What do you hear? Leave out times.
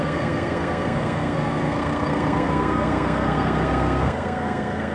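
Four-wheeler (ATV) engine running steadily under way on a dirt track, with wind on the microphone.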